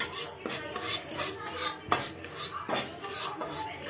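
Metal spatula scraping and clinking against a metal pan in quick, irregular strokes while stirring semolina and gram flour as they roast for halwa. One sharper clink about two seconds in is the loudest.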